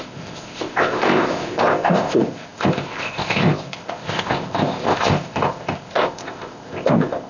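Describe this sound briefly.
Kitchen handling noises: scattered knocks, clicks and clatter of things being moved, set down and opened, like cupboards and drawers.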